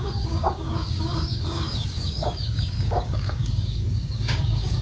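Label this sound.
ambience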